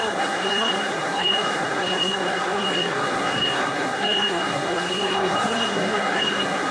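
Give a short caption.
Forklift lifting a boat hull out of its mould: a steady machine hum with a high warning beep pulsing at an even pace.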